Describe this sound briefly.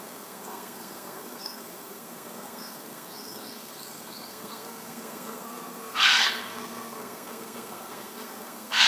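Forest ambience of steady buzzing insects, flies or bees, with faint scattered bird chirps.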